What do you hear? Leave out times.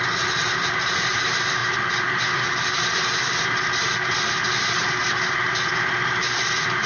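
Steady mechanical hum with a hiss, holding several even tones without change: a small electric machine running.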